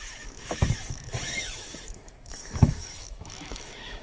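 Two short, dull thumps, about a second in and again about three seconds in, over a faint hiss: knocks and handling in an inflatable boat while a pike is played on a spinning rod.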